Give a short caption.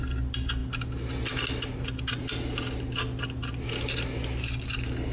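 Scattered small clicks and taps from hands handling metal air fittings and a small air regulator as Teflon tape is wrapped on and a fitting is threaded in. A low steady hum runs underneath.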